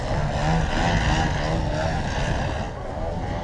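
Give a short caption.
Engine and propeller of a radio-controlled aerobatic model airplane running in flight, its pitch rising and falling as it throttles through manoeuvres.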